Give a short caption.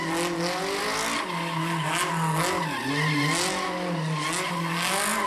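Smart car spinning donuts.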